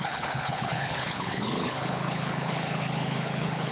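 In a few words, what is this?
generator engine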